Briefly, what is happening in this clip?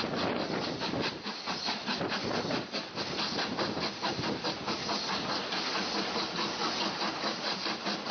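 LMS Stanier Black Five 4-6-0 steam locomotive chuffing in fast, even beats, heard from the carriage window with the train running along the rails.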